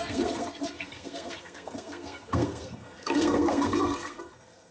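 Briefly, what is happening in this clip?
Toilet flushing.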